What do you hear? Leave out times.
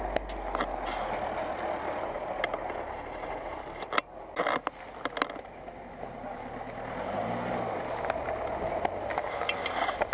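Off-road 4x4 engines running under load on a rough forest track.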